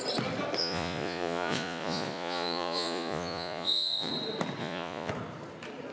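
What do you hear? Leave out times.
Basketball game in a gym: a ball bouncing on the court and players' feet, under steady voices from players and spectators, all echoing in the hall.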